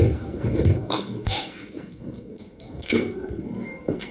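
Eggs being cracked into a glass bowl: one sharp tap of eggshell on the bowl's rim about one and a half seconds in, with softer knocks and shell handling around it.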